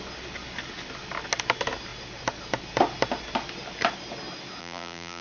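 Pizza frying in a frying pan on a gas stove: a low steady sizzle with about a dozen sharp crackles and pops of the hot pan between about a half and three and a half seconds in, the loudest near the end of that stretch.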